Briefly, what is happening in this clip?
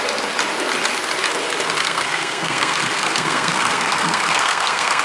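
TT-scale model trains running on the layout: small wheels clicking over rail joints with a light mechanical whirr.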